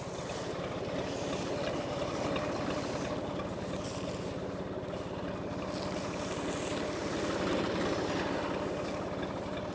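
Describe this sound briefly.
John Deere 820 three-cylinder diesel tractor idling steadily, with intermittent scraping and crackling of frozen hay being raked and pulled apart.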